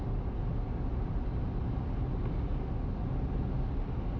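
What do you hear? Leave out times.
Steady road noise of a car driving at highway speed: a low, even rumble of tyres and engine.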